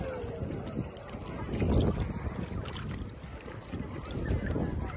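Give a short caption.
Shallow seawater sloshing and splashing right at the microphone as it is carried through the water, with wind on the microphone.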